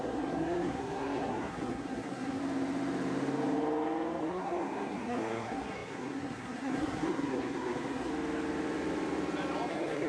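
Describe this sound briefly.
Twin-turbocharged Ford Shelby GT350 V8 making a full-throttle pull on a chassis dyno at about nine pounds of boost.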